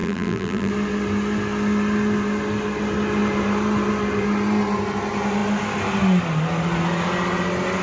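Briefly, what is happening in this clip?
An off-road 4x4's engine is held at high revs under load, as on a slippery mud climb.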